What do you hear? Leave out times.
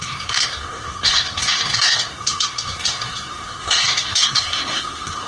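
Popcorn popping in a covered metal pot, kernels hitting the lid.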